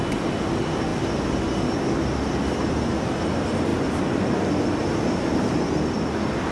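Steady rumble and hiss of downtown street traffic, with a constant low hum.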